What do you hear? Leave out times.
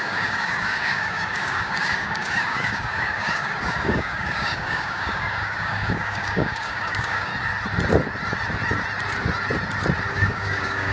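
A huge flock of snow geese calling all at once, a dense unbroken din of overlapping honks, with a few brief low thumps.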